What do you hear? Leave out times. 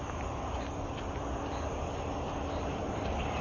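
Insects buzzing steadily in the trail-side vegetation, over a low rumble of wind and handling on the microphone.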